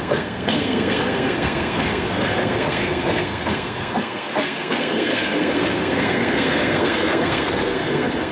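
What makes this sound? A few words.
passenger train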